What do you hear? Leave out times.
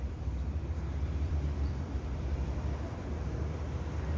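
Outdoor street noise.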